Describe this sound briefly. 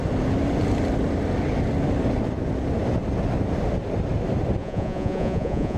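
Royal Enfield Continental GT 535's single-cylinder engine running at road speed under heavy wind rush on the camera microphone.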